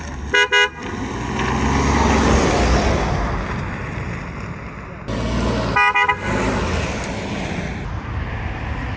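Toyota Tundra pickup's horn tooting twice in quick succession, then the truck's engine and tyres as it drives across the lot. About six seconds in comes another quick burst of toots, followed by steady driving noise with some wind.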